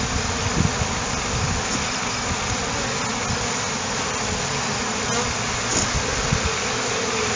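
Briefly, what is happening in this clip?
Honeybees buzzing steadily around an opened hive.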